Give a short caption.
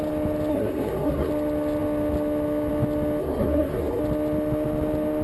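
Honda CBR600RR inline-four engine at a steady cruising pitch.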